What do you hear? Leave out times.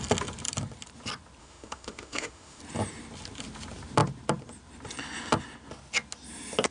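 Irregular scratching, taps and small clicks of a pointed steel marking tool worked through a hole in a knife blade's tang onto a hardwood handle blank, marking where the holes will be drilled.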